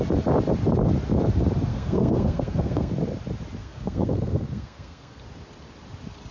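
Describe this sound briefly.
Wind buffeting the phone's microphone in gusts, with a low rumble.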